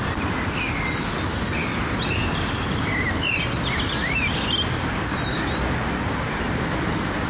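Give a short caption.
Birds chirping and singing faintly in short, scattered phrases over low, steady outdoor background noise.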